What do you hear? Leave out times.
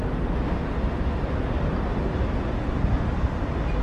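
Steady low outdoor rumble with wind buffeting the microphone, no distinct events.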